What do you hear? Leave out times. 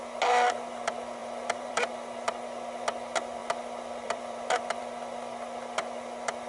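Floppy drive running.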